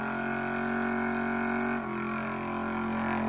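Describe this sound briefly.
A full-size van doing a burnout, its rear tires spinning in place.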